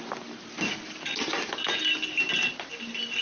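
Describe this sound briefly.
A small jingling cat toy hanging in a cardboard box doorway jingles in short bursts as a kitten bats at it, several times over. Soft scuffs of paws on cardboard come in between.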